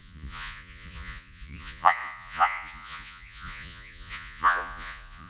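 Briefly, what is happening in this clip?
A dog barking, four barks.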